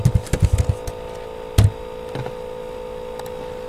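Computer keyboard typing: a quick run of key strokes through the first second, then a single louder click a little under two seconds in.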